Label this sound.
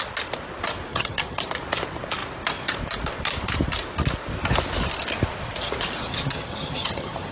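floorball stick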